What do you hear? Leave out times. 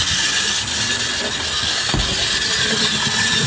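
Hornby James OO gauge model locomotive running along its track, its ring-field motor and gears giving a steady whirr.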